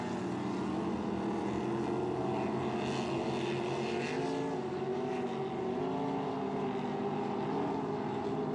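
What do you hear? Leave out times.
Engines of several racing powerboats running at speed together, their pitches rising and falling against one another.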